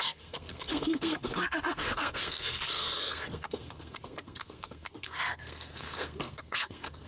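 Close-up eating sounds of a person chewing and sucking meat from roasted turtle: rapid wet lip smacks and mouth clicks, a few short hums, and a longer sucking slurp about two and a half seconds in.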